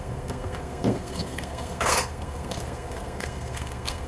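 Handling sounds of a smartphone in its case being fitted into a plastic car dock: one sharp plastic click about a second in, then a brief scraping rustle around two seconds, with a few faint ticks, over a steady low hum.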